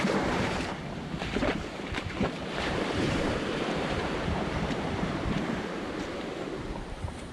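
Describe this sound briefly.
Small waves breaking and washing up the sand at the shoreline, with wind gusting on the microphone.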